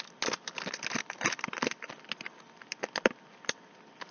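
Book parcel's packaging being crinkled and torn open by hand: a dense run of crackles for about the first two seconds, then scattered crackles and taps.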